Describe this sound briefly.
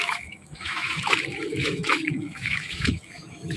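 Footsteps splashing through shallow water on a flooded bamboo-slat boardwalk, in an uneven walking rhythm with a few sharp clicks.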